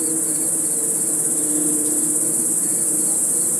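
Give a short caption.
Dense insect chorus in a meadow: one steady, high-pitched drone that runs on without a break.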